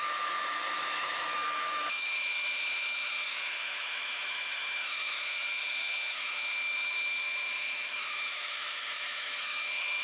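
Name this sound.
hair dryer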